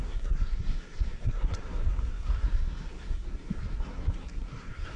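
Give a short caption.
Wind buffeting the microphone over the rumble of a mountain bike rolling on a rough dirt road, with frequent small knocks and rattles as it goes over bumps.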